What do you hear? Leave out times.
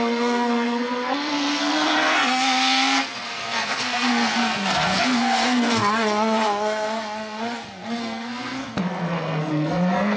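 Peugeot 106 S16 rally car's 1.6-litre 16-valve four-cylinder engine driven hard on a stage. It revs high, its pitch climbing through the gears and falling on lifts and downshifts for the bends, over several passes that cut from one to the next.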